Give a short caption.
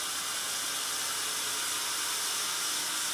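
Band sawmill running and cutting coconut logs.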